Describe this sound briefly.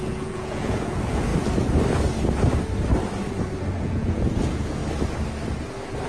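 Rough sea waves breaking and splashing against a concrete seawall edge, with wind buffeting the microphone.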